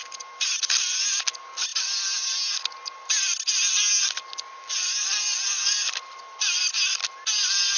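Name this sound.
drill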